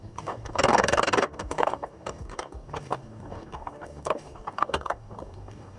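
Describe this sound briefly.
Locking pliers (vise grips) being unclamped and taken off a steel garage door track.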